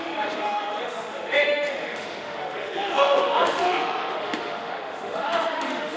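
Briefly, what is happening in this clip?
Many people's voices chattering and calling out at once in a large sports hall, with balls thudding on the hard floor every so often.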